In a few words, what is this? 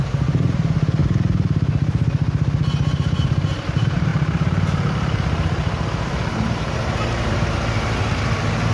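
vehicle engine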